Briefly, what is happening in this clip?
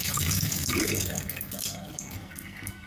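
Rinse water poured off a bowl of washed salad into a stainless-steel sink.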